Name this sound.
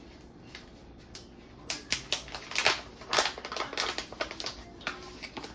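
paper bag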